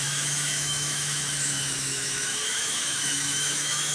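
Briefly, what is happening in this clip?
Traxxas DR-1 coaxial RC helicopter in flight: the steady whine of its small electric motors and the hum of its rotors, stepping up and down in pitch as the throttle changes.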